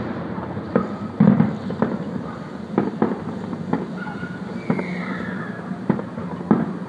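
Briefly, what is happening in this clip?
Aerial firework shells bursting in the distance: an irregular series of bangs and cracks, some in quick clusters.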